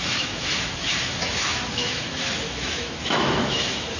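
Stir-fry chicken being tossed in a wok over a gas burner: rhythmic scraping and swishing as the wok is shaken about twice a second, with one louder clatter a little past three seconds in.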